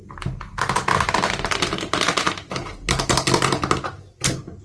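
Plastic toy packaging crinkling and crackling in the hands in two spells of dense clicks, then one sharp click near the end.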